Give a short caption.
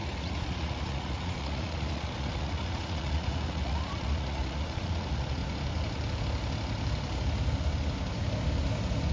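Low, steady rumble of road vehicle engines as a slow line of vehicles led by a fire engine approaches.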